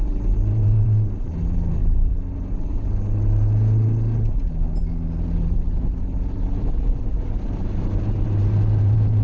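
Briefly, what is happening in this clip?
Mahindra Scorpio-N's four-cylinder turbo-diesel engine under hard acceleration, heard from inside the cabin.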